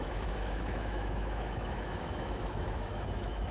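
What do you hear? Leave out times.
TransPennine Express Class 185 diesel multiple unit running past at low speed, its diesel engines giving a steady rumble that grows louder as the train comes alongside.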